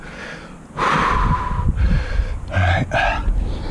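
A rock climber's hard breathing under effort: a long forceful exhale about a second in, then two quick gasping breaths near the end, with no words.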